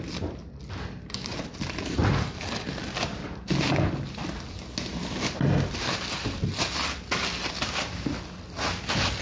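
Clear plastic shrink wrap being peeled and crumpled off a cardboard collector box, crinkling and rustling irregularly. A sharper knock stands out about five and a half seconds in.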